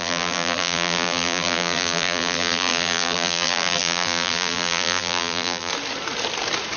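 Mountain bikes riding past close by on gravel: knobby tyres crunching and rattling over the stones, with scattered sharp clicks. The sound swells as the riders come nearest, a few seconds in, then eases off.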